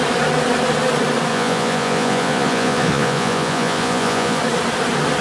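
Many western honeybees buzzing as they fly in and out at the hive entrance, a steady hum.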